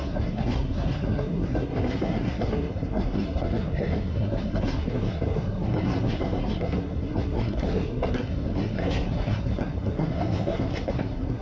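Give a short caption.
Passenger coaches of an express train rolling past on departure: a steady rumble of wheels on rails, with repeated sharp clicks as the wheels cross the rail joints.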